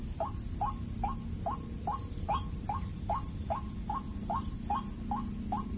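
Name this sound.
waterhen call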